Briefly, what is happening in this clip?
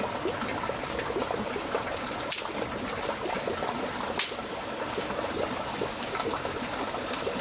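Steady rush of running water, with a few sharp clicks and snaps of dry sticks being laid into a stone stove.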